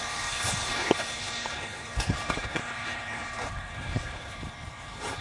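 Radio-controlled model airplane's engine buzzing at a steady pitch in flight, with a few scattered clicks and knocks.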